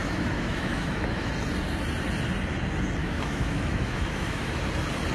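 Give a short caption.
Steady road and wind noise of a car driving at speed, heard from inside the car.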